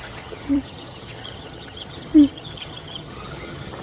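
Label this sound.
water splash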